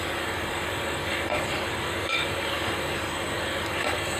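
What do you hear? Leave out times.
A small ladle clinking against cookware while thick batter is spooned into a kue lumpur mould pan.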